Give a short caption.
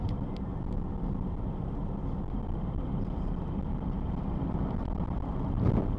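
Steady road and engine rumble inside a moving car, picked up by a dashcam. It cuts in abruptly after a moment of silence.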